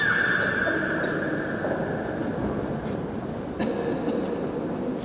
Dzerginsk, Nikolo-Ugreshsky Monastery, inside Spaso-Preobragensky Cathedral
Province of Moscow, Russia, 22 May, 16:00